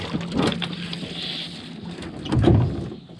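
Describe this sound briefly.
Scattered knocks, clicks and scrapes against an aluminium boat hull, with a low steady hum that comes and goes.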